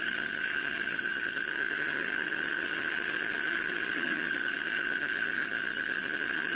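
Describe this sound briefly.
Dirt bike engine running while ridden on a trail.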